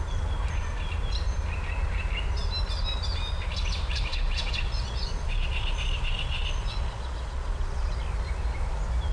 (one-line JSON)
{"title": "aleja Spacerowa, Siemianowice Śląskie - at the pond, reed warbler and shooting, echos", "date": "2019-05-21 12:00:00", "description": "Leisure park and nature reserve, Great reed warbler and shots from the nearby shooting range, distant churchbells\n(Sony PCM D50, DPA4060)", "latitude": "50.32", "longitude": "19.03", "altitude": "271", "timezone": "Europe/Warsaw"}